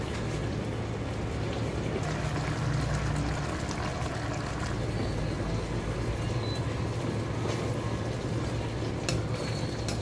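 A pan of stew simmering on the stove, a steady bubbling hiss over a constant low hum. A ladle clicks against the metal pan a couple of times near the end.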